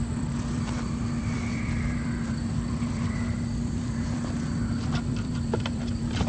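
Insects buzzing high-pitched in stretches that start and stop every second or two, over a steady low hum and light wind rumble, with a couple of light knocks near the end.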